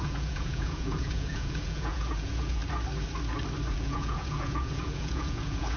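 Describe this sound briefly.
Tractor engine running steadily under load while pulling a disc harrow through a field: a constant low drone with light rattles and clicks from the implement.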